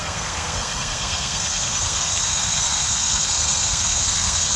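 Steady high-pitched insect chorus, growing slightly louder partway through, over a low rumble.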